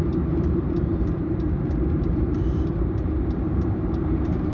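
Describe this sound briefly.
Car driving at motorway speed, heard from inside the cabin: a steady low drone of tyre and engine noise.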